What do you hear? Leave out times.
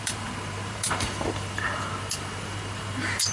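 About five light, sharp clicks of small metal thermostat parts.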